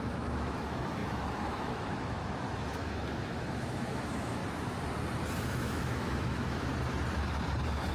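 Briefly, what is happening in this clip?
Steady city road traffic with a low rumble of passing cars and buses.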